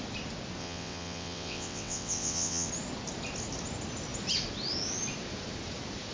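A small bird sings a quick run of high notes for about three seconds, ending with a sharp note and a rising whistle, over a steady background hiss.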